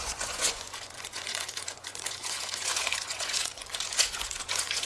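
Clear plastic bags of small camera mounts crinkling as hands pick them up and sort through them, an irregular run of crackles.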